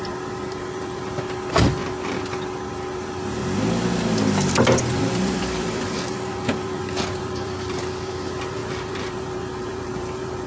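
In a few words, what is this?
vehicle engine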